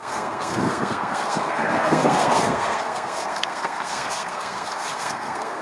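Gritty scraping of a steel trowel and carving tool working wet concrete on a wall. It comes in abruptly just after the start, over steady outdoor noise with faint voices in the background.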